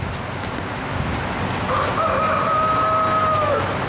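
A rooster crowing once: one long held call about halfway in that drops in pitch at the end.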